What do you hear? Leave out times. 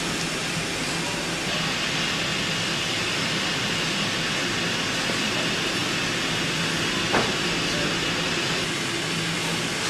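Steady workshop background noise with a low hum.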